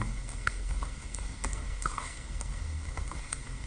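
Computer keyboard being typed on, faint scattered keystrokes at an irregular pace.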